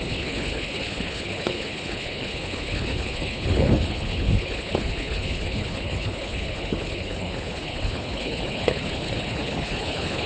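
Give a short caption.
Wind rumbling on the microphone in gusts.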